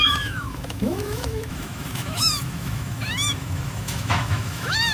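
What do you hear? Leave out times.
Very young Bengal kittens mewing while they are handled and lifted.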